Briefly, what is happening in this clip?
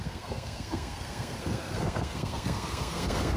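Sea wind buffeting the microphone over the wash of surf.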